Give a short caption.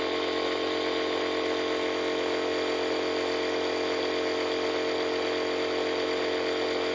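Sevylor 12V 15 PSI high-pressure electric air pump running with a steady motor drone, inflating an inflatable kayak's drop-stitch floor toward 7 psi.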